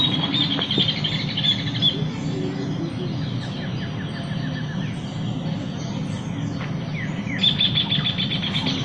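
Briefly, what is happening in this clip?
Birds chirping and trilling: several rapid, high trills come and go, with a few short whistled notes, over a steady low background rumble.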